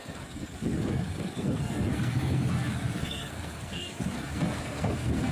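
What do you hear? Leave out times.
John Deere 5050D tractor's three-cylinder diesel engine running under load as the tractor pulls out of soft mud on cage wheels.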